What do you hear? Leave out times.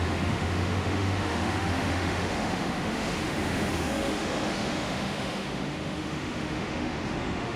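Road traffic at a city junction, with double-decker buses' engines pulling away and passing close.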